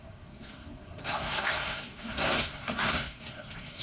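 Hands mixing and pressing shredded raw cabbage in a plastic bucket: crisp rustling in a few short bursts, starting about a second in.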